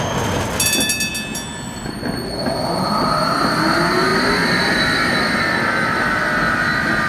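Electric tram pulling away, its traction drive whining and rising in pitch as it speeds up before levelling off, over the rumble of wheels on the rails. A brief metallic clatter with a high ringing comes about half a second in.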